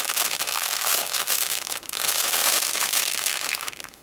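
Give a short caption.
Clear plastic packaging bags crinkling and crackling as items are handled and pulled out of them.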